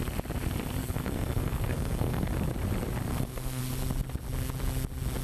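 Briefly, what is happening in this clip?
Multirotor drone's motors and propellers humming steadily, heard through its onboard camera's microphone.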